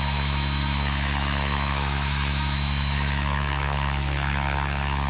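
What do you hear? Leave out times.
Align T-REX 700 radio-controlled helicopter hovering.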